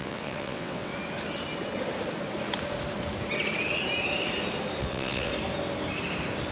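Mixed chorus of wild birds: many short, high chirps and whistles from several birds overlapping, over a faint steady drone.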